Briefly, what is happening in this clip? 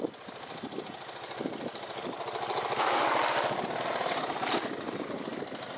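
Motorcycle engine running through a low-speed fall caused by over-braking the front wheel.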